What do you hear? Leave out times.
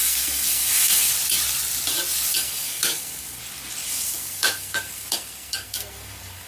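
Chicken and onions sizzling loudly as they stir-fry in a wok.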